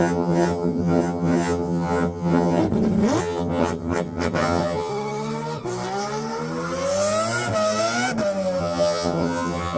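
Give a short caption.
Pulse Performance's naturally aspirated six-rotor Wankel engine, three 13B two-rotor engines joined into one, revving hard under load in a Mazda RX-7 doing a burnout. The revs swing up and down with rapid sharp crackles.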